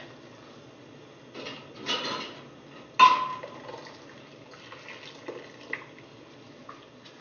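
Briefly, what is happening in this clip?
Kitchen clatter of canning preparation: glass mason jars clinking as they are set down on the counter, the lid of a stainless steel pot clanking, and a spoon knocking in the pot.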